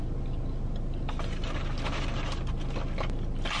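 Steady low hum of a car idling, heard from inside the cabin, with faint scattered clicks in the middle. A word begins right at the end.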